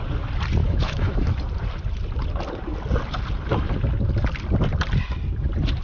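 Wind buffeting the microphone at sea, with water slapping against a small outrigger boat's hull and scattered knocks and splashes.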